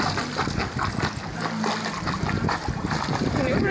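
Water splashing and sloshing as a small animal paddles through shallow water, a run of quick, irregular splashes.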